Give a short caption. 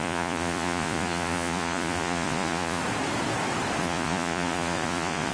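Steady rushing of river water, an even hiss that does not change.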